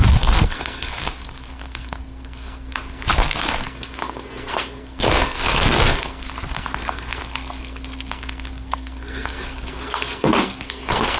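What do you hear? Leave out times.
Packaging crinkling and rustling as it is handled, in irregular bursts with quieter stretches between.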